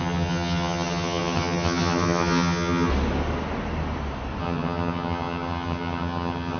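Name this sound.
car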